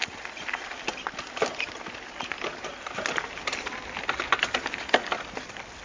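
Mountain bike drivetrain with a SRAM GX Eagle AXS wireless rear derailleur, shifted rapidly while pedalling: the chain hops across the cassette cogs with irregular clicks and ticks over steady tyre noise on a dirt track.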